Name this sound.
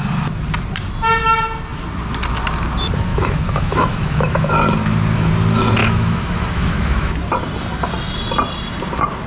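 traffic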